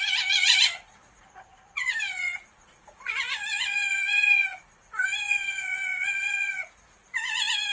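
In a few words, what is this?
palm civet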